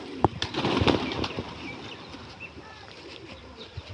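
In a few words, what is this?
pigeon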